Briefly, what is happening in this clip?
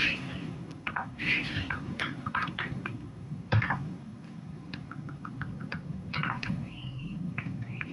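Typing on a computer keyboard.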